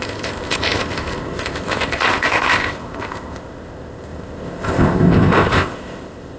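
Shoes stepping on a tiled floor, then clicking and rattling at a drink vending machine as a can is bought. A clattering thud about five seconds in as the can drops into the dispensing tray.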